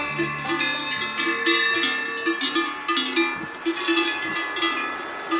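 Cowbells on grazing cows clanking irregularly, several bells of different pitch ringing at once.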